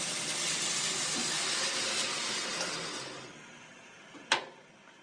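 Band saw cutting a board: a loud, steady hiss of the blade through the wood that dies away about two and a half seconds in as the cut ends, followed by a single sharp knock near the end.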